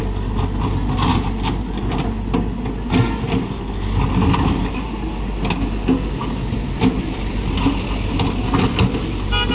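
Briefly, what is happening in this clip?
Caterpillar hydraulic excavator's diesel engine running steadily under load while it digs, with occasional knocks.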